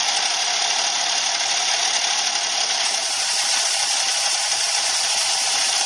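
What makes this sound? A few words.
disc sander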